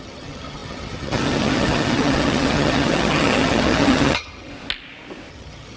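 Snooker audience applauding, starting abruptly a little over a second in and cut off suddenly just past four seconds, followed by a single sharp click of a snooker ball being struck.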